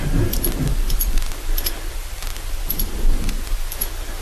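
Computer mouse button clicked repeatedly, sharp clicks about two a second, some in quick pairs, over a steady low electrical hum.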